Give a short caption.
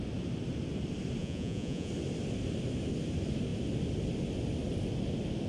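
Pacific Ocean surf breaking on the beach, a steady rush of waves, with wind buffeting the microphone.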